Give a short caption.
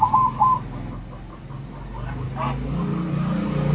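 Zebra doves (perkutut) singing back and forth.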